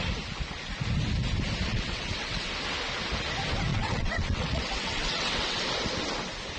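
Small waves breaking and washing up on a sandy shore, with wind gusting across the microphone in low rumbling buffets.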